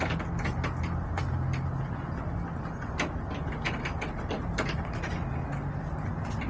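Chickens pecking, giving quick irregular sharp taps, several a second, over a steady low hum.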